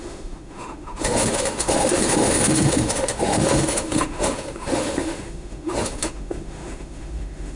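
Sewing machine stitching lace trim onto fabric: a run of rapid stitching starting about a second in and lasting about three seconds, then a few short bursts before it stops.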